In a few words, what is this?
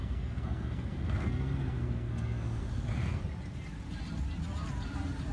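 car engine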